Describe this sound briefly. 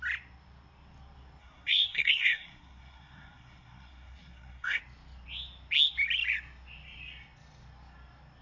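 Red-whiskered bulbul singing.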